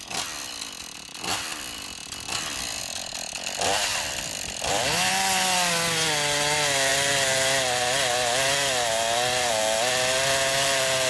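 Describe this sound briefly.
Husqvarna 440e two-stroke chainsaw idling with a few short throttle blips.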